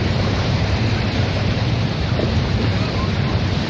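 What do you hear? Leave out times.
Steady beach ambience: wind noise on the microphone and the wash of surf.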